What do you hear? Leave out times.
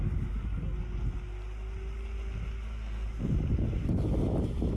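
John Deere skid steer loader's diesel engine running steadily.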